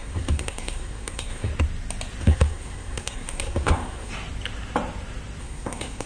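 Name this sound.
computer mouse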